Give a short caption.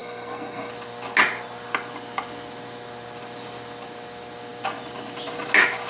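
A handful of sharp metallic clicks and taps as a caliper's jaw is worked against an aluminum angle bracket to scribe a layout line.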